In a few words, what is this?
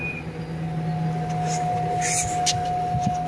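rustling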